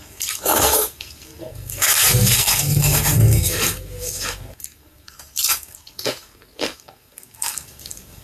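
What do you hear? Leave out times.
Close-up eating sounds: bites into crunchy food and chewing, a string of irregular sharp crunches.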